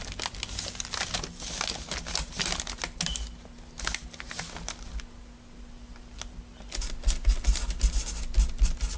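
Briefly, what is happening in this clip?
Felt-tip marker scratching across parchment paper in many quick, short strokes, with some rustling of the paper, briefly pausing before the strokes pick up again. A faint steady hum lies underneath.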